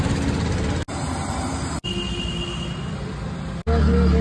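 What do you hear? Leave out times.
Street-food cooking on a large flat iron tawa.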